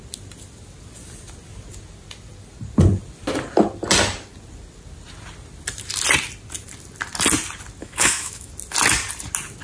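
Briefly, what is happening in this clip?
Hands squeezing and pressing soft clay and slime: irregular sticky clicks and crackles.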